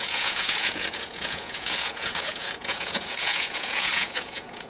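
Latex twisting balloon rubbing and creaking under the hands as a small bubble is twisted into a pinch twist, in irregular crackly bursts.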